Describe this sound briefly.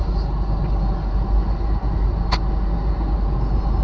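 Vehicle engine running in slow road traffic: a steady low rumble with an even engine hum, broken by a few short clicks.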